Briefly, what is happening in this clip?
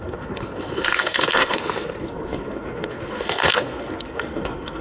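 Plastic snack pouch of macadamia nuts being opened and handled, crinkling in a few short bursts.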